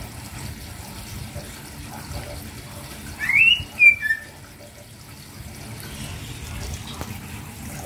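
Caged male green leafbird (cucak ijo) giving one short call about midway: a quick rising whistle held briefly, then a shorter, lower note, over a faint steady background hiss.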